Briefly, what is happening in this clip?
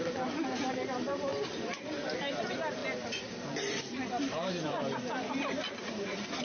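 Several people talking at once in overlapping, unclear conversation.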